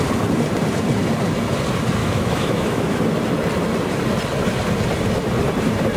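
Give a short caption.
Passenger train passing close by, its wheels loud on the rails.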